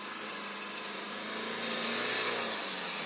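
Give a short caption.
Renault Duster AWD's 1.5 dCi diesel engine labouring up a sandy slope, with sand hiss from the spinning tyres.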